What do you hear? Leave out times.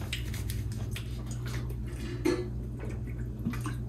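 A person chewing and biting food close to the microphone.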